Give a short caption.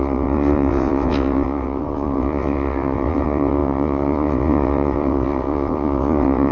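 Steady road and engine noise of a car driving along, heard from inside the cabin. It is an even rumble with tyre hiss that neither rises nor falls.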